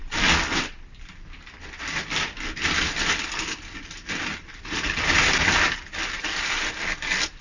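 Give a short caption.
Packing material being handled during unboxing.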